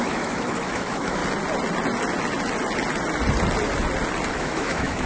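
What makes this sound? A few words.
floodwater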